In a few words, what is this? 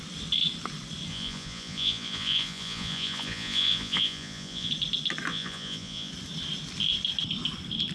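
insect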